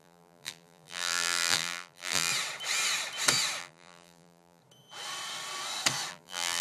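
Porter Cable 840 cordless drill, running on an 11.1-volt lithium polymer RC battery, driving a screw into a wood block without a pilot hole. The motor whines in several short bursts as the trigger is pulled and let go, its pitch rising and dipping under the load, with a few sharp clicks between bursts.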